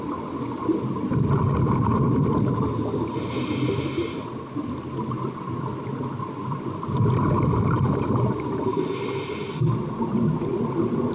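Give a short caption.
Scuba breathing through a regulator, heard underwater.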